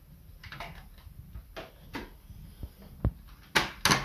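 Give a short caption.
Irregular clicks, taps and knocks of the Sony TC-KE400S cassette deck's plastic and sheet-metal parts being handled as its chassis is fitted back into the case.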